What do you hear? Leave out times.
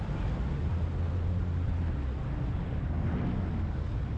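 Jet ski engine running steadily at low cruising speed, a constant low hum, with wind buffeting the microphone and water rushing past.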